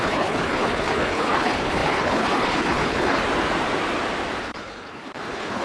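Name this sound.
outdoor ambience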